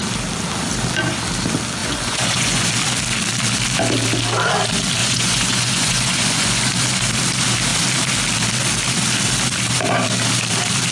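Battered chicken pieces deep-frying in hot oil, a steady sizzle that grows louder about two seconds in, with a spatula and wire skimmer stirring and clinking against the pan now and then.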